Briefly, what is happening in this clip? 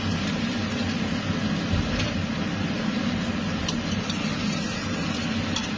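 Chopped onion, garlic and red bell pepper sizzling in oil in a stainless steel pot, steady frying throughout. A metal spoon stirs and scrapes against the pot.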